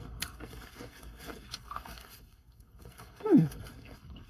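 A person chewing a mouthful of salad with soft wet clicks and crunches, then, about three and a half seconds in, one short closed-mouth "mmm" hum that falls sharply in pitch, a sound of enjoying the food.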